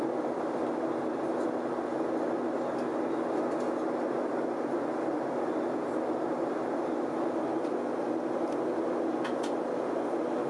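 Steady airliner cabin noise in flight: the jet engines and rushing airflow, with a constant low hum running under the rush.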